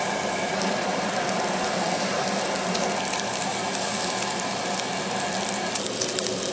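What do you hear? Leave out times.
Hanwoo beef sizzling on a charcoal grill.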